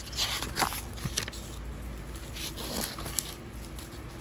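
Soft rustles and light taps from a picture book being handled between read-aloud passages, over a steady low hum.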